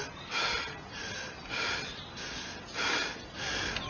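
A man breathing hard through short, quiet breaths, about two a second: he is out of breath.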